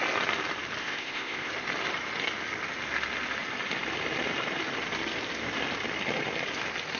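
Water spraying from a garden hose nozzle onto the ground, a steady faint hiss.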